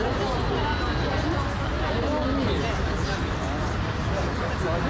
Leisure on Île saint Louis. People laughing, eating and drinking on Quai de Bourbon. Binaural recording.